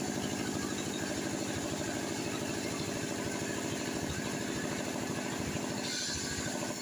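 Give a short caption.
T 36 band sawmill running steadily while its blade cuts a sengon (albizia) log into boards, a continuous machine drone with sawing noise.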